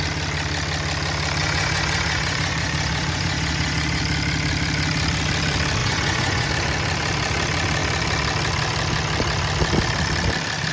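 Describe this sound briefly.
Cummins 6.7-litre inline-six turbo-diesel engine of a 2010 Dodge Ram 3500 HD idling steadily.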